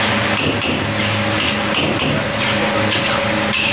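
Metal ladle and spatula scraping and knocking against a large wok while fried rice is stir-fried, in short clatters roughly once a second, over a steady kitchen hum.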